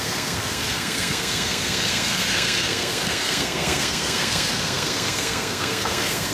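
Linde E20 battery-electric forklift driving slowly across a gritty yard: a steady hiss of tyres and air, a faint steady whine in the second half, and one short sharp click near the end.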